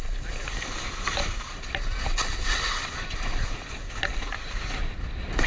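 Skis sliding and scraping over snow at speed, with wind rumbling on the camera's microphone. Two sharp clicks cut through, about two and four seconds in.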